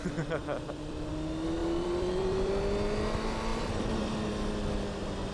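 Sports motorcycle's engine pulling up through the revs as the bike accelerates, its note rising for a couple of seconds and then holding steady, with wind rushing over the helmet microphone.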